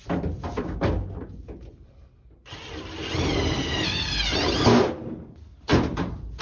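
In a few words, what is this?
power drill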